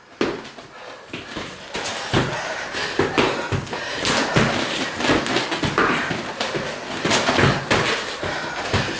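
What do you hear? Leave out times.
Feet and hands thudding on rubber gym floor tiles in a quick, irregular patter as two people do mountain climber burpees with jumps, in a small, echoing room. Breathing and effort sounds run under it.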